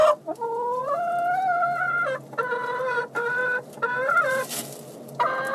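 Chickens calling: a string of about five long, drawn-out, pitched calls with short breaks between them, the last one starting near the end.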